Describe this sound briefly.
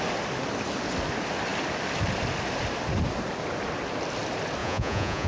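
Steady wash of choppy sea water and wind along a rocky shore.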